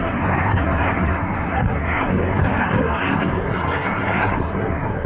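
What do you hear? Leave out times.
Footsteps on asphalt.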